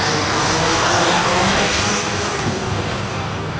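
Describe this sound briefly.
Multirotor delivery drone's propellers and motors humming steadily.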